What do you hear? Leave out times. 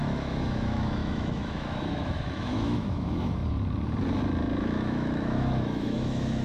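ATV engine heard from on board while riding a dirt trail, its pitch rising and falling as the throttle is opened and eased.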